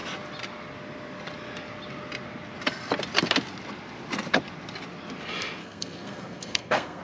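Roof tiles clacking and knocking as they are handled and shifted on a tile roof: a few sharp clacks in small clusters from about two and a half seconds in, over a steady outdoor background hum.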